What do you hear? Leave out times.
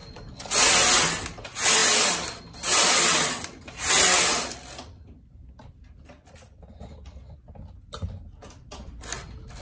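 Knitting machine carriage pushed back and forth along the needle bed, knitting row after row.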